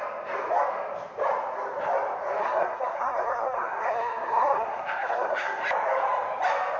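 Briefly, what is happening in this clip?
Many kenneled dogs barking and yipping at once, a continuous din with no break.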